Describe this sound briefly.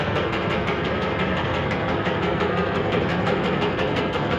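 Sony ceiling fan with one blade bent up and one bent down, running at full speed with a steady drone and a fast, even pulsing. The pulsing comes from the unbalanced blades making the fan wobble dangerously.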